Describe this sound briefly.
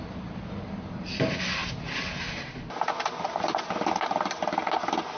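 Bread dough being shaped by hand on a silicone mat. First comes rubbing and a knock from a small wooden rolling pin.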